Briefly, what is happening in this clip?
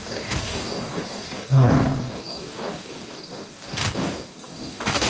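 Evening nature ambience of crickets chirping steadily.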